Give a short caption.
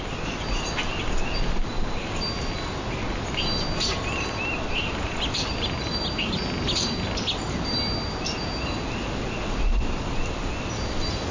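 Small songbirds calling.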